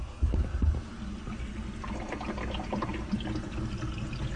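Water hissing and trickling as it fills the filter housings of a six-stage under-sink reverse osmosis system, the first stages filling after the supply valve is opened. A few sharp knocks come in the first second.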